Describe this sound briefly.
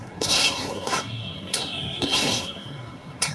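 A perforated metal spatula stirring raisins in a metal kadhai as they roast, scraping and clinking against the pan over and over at an irregular pace.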